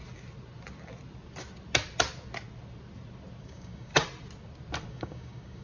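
A few scattered sharp clicks and taps, about six of them, the loudest roughly halfway through, over a steady low hum.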